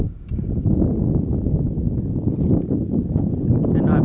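Wind buffeting the microphone: a steady low rumble that picks up about half a second in, with a few light knocks mixed in.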